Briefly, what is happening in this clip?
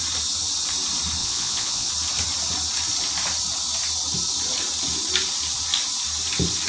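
Water running steadily from a bathtub tap.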